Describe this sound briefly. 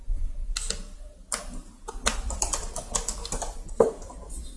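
Typing on a computer keyboard.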